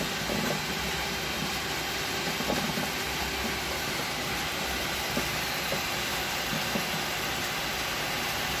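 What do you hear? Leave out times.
Dewatering screw press running steadily with a constant hum as it pushes dewatered press mud and kitchen waste out of its outlet.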